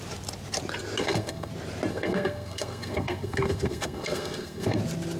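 Metal clicks and clanks of a PTO driveshaft yoke being shoved and twisted onto a tractor's PTO stub while its locking collar is squeezed. They come irregularly, several with a short metallic ring, the loudest about two seconds in and near the end.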